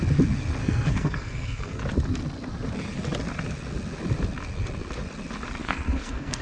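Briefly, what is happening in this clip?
Mountain bike riding down a dirt singletrack: tyre rumble over the rough trail and wind buffeting the microphone, with scattered clicks and rattles from the bike over bumps.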